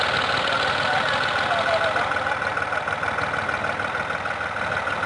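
Fiat 480 tractor's three-cylinder diesel engine running steadily at low speed.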